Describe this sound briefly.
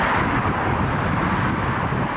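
Airbus A321neo jet airliner flying low over the runway on landing.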